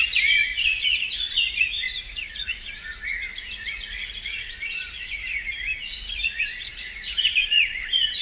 Unnamed Road, Kostanjevica na Krasu, Slovenia - Birds in the forest